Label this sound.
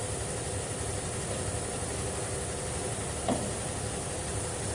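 compressed air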